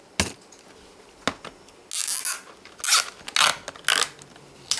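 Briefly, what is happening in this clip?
Black nylon cable ties pulled tight around a compact camera.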